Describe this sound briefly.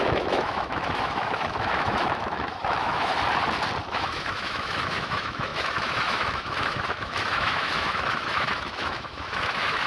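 Rushing wind on the microphone and the steady rumble and rattle of a passenger coach's wheels on the track while the train runs at speed.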